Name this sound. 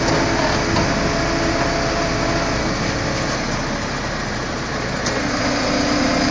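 truck engine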